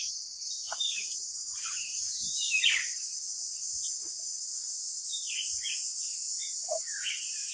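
Forest ambience: a steady high-pitched insect drone with scattered bird chirps and calls over it.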